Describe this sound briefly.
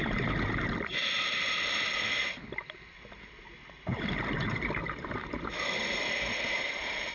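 Scuba diver breathing through a regulator underwater.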